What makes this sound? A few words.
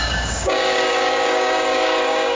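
train horn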